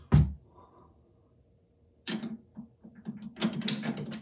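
A steel chuck key clicking and rattling against a Jacobs No. 20 drill chuck as it is tried in the key hole, a run of quick metallic clicks over the last two seconds; the key is too small for the chuck. A single thump comes about half a second in.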